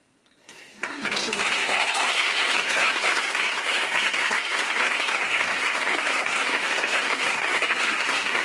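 Audience applauding, breaking out about a second in and going on steadily and loud.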